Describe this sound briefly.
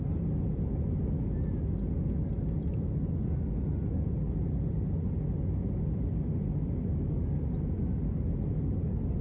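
Airbus A320-200 cabin noise during the takeoff roll: the jet engines at takeoff thrust and the airframe rolling down the runway, a loud, steady, low rumbling noise heard from a seat over the wing.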